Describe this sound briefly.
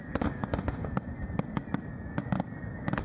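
Aerial firework shells bursting in rapid succession: deep booms over a continuous rumble, with many sharp pops and crackles.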